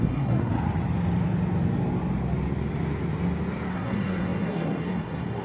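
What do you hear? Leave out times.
Street traffic: vehicle engines running.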